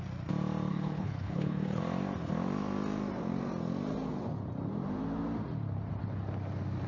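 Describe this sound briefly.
Polaris side-by-side UTV engine revving up and down again and again as it is thrown into drifting turns on gravel.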